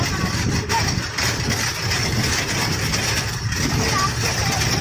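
Steady low rumble and road noise of a vehicle moving along a dirt forest track, heard from on board.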